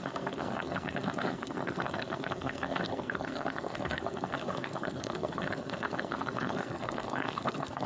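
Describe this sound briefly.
Sundubu jjigae (Korean soft tofu stew) boiling hard in a pot: a dense, steady crackle of bubbles bursting.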